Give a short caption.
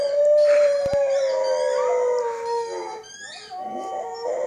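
Husky howling: a run of short, repeated howls, each rising and falling.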